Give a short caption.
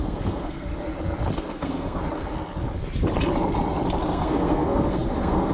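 Wind rushing over the microphone while a Foes Mutz fat bike rolls over dirt and slickrock, its tyres and drivetrain rumbling underneath.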